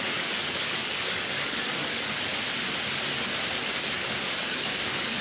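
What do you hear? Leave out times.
Small waterfall spilling down a rock face, a steady, even rush of falling water with no separate events.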